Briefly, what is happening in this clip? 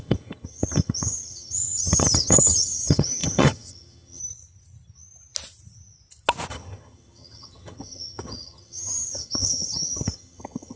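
Small birds chirping in quick, repeated high notes, in several bouts.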